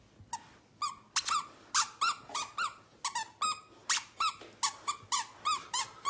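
A squeaker inside a plush dog toy squeaking over and over as a dog chews it: a rapid run of short, high squeaks, about three a second, starting about a second in.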